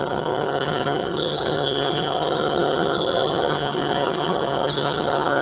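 Balls bouncing on the court floor of an indoor sports hall as players warm up, a few separate thuds, over a steady echoing murmur of voices.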